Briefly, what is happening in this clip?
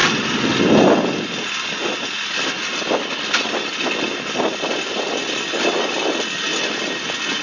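Engine of a rail-mounted tie-plate machine running as it works along the track.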